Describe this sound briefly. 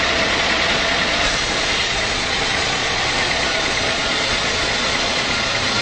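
Vertical band sawmill running steadily, its blade cutting through teak wood.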